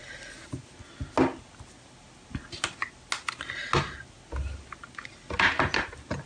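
Scattered sharp clicks and taps from hand stamping tools: a small magnet set down onto the Stamparatus platform, then a red ink pad dabbed against a clear photopolymer stamp, with a cluster of quick taps a little after halfway.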